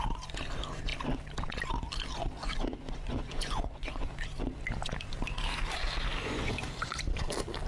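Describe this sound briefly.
A chunk of ice being bitten and crunched in the mouth, close to a clip-on microphone: a rapid, irregular run of sharp cracks and crackles.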